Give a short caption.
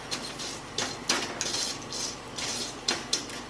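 Slotted metal spatula scraping and clinking on a sheet pan as roasting pumpkin seeds are stirred and flipped, in a string of irregular strokes.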